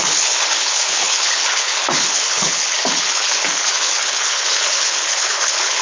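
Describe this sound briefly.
Beef and chopped vegetables sizzling in a non-stick frying pan, a steady hiss.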